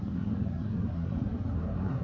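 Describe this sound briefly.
Harley-Davidson Electra Glide's V-twin engine running at road speed, its pitch falling and rising as the throttle changes.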